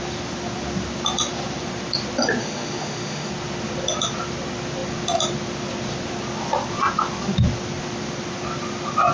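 Computer mouse clicks, about eight short single and double clicks scattered over faint room noise with a steady low hum, and a duller thump nearly seven and a half seconds in.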